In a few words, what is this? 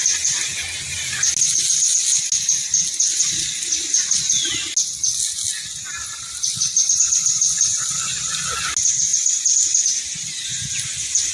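wildlife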